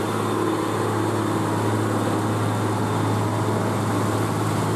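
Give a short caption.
UD Quester GWE 370 tractor-trailer trucks with the 370 hp GH11E diesel engine running and pulling past at close range, heard in a few short clips joined by cuts.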